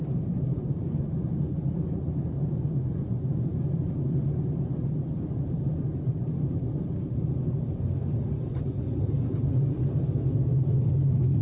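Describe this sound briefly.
Running noise inside a JR Kyushu 787-series electric train car.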